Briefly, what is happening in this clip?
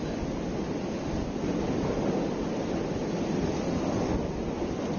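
Sea surf breaking on a rocky shore in a steady, continuous rush of water, with wind buffeting the microphone.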